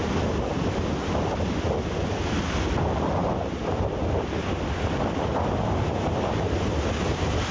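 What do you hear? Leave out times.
Heavy storm surf breaking and foaming over a rocky shore, a continuous rush of water that swells now and then as bigger waves come in, with wind on the microphone.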